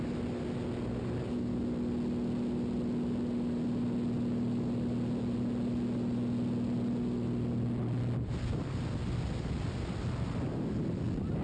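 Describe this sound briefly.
Propeller engine of a light jump plane running steadily, heard with loud wind rushing through the open door.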